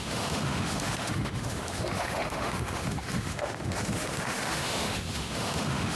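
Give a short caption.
Water splashing and streaming off a fish-filled net as it is hauled out of the sea over the side of a small wooden boat, with irregular sloshes against the hull. Wind buffets the microphone.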